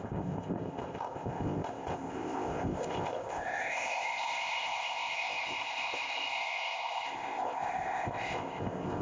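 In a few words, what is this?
train whistle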